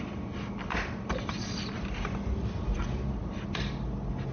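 Plastic markers clicking and tapping as they are handled and set down, with a sharp click about a second in and another near the end.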